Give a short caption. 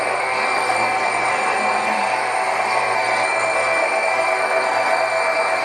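HO scale model freight train running by on the layout: a steady mechanical running noise with a high whine from the locomotive motors and wheels on the track.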